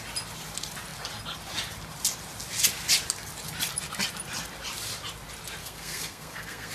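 A husky and a small Maltese-Shih Tzu play-wrestling: scuffling with scattered short, sharp clicks and rustles, the loudest about two and a half to three seconds in, over a steady low hum.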